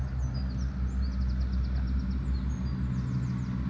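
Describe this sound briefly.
Small songbirds singing.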